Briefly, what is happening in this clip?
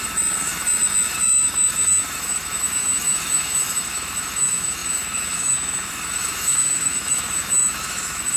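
Aérospatiale SA342J Gazelle helicopter ground-running with its main rotor turning: the Turbomeca Astazou XIVH turboshaft gives a steady high-pitched turbine whine over the rotor noise, which swells and dips. The engine is running after a compressor wash, ahead of a hover test.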